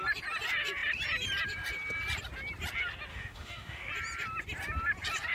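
A feeding flock of black-headed gulls and greylag geese calling over each other, a dense stream of harsh cries and honks with some longer held notes, over a low wind rumble.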